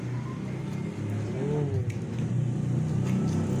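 A motor vehicle engine running nearby, its low hum slowly growing louder toward the end.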